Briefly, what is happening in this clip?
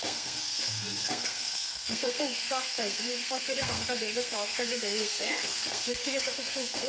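A metal ladle stirring and scraping chopped vegetables around a pot as they fry, in repeated strokes over a steady sizzle.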